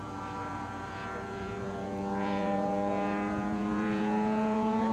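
Radio-controlled model airplane flying overhead, its motor and propeller making a steady droning tone. From about two seconds in the pitch and loudness climb slowly.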